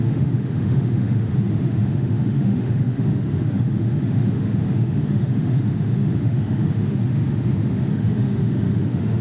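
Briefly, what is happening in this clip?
Steady low roar of jet airliner cabin noise, heard inside the cabin during the descent to land.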